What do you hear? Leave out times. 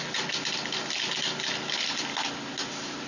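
A utensil stirring glitter-glue slime mixture and activator in a bowl, giving rapid, irregular clicks and taps against the bowl.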